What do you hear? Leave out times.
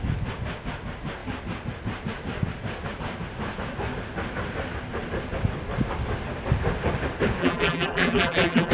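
GNR N2 class 0-6-2T steam tank locomotive working a goods train, its exhaust chuffing in quick, even beats that grow steadily louder as it draws near.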